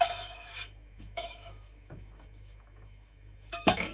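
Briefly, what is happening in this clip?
Spoon, plate and stainless steel mixing bowl clinking and scraping while pancakes are filled and folded.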